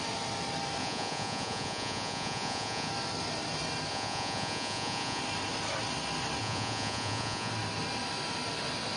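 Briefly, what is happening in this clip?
CNC router machining a wooden board: a steady whir of the spindle and cutting tool that does not change.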